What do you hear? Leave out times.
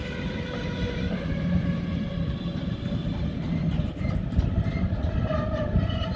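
Freight train of double-deck car-carrier wagons rolling past with a steady rumble of wheels on rail.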